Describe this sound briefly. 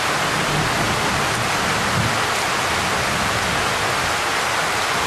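Steady rain falling in a thunderstorm, an even hiss throughout.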